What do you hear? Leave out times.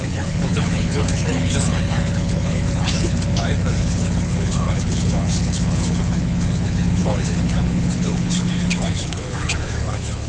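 Passenger train running, heard from inside the carriage.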